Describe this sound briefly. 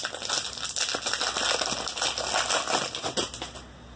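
Foil wrapper of a 1991 Traks racing-card pack being torn open and crinkled.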